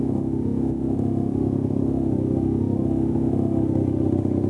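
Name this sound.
car engine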